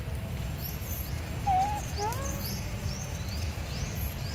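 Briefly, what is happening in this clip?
Outdoor ambience: many short, high bird chirps scattered throughout over a steady low rumble.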